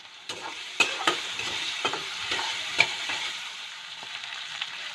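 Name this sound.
frying food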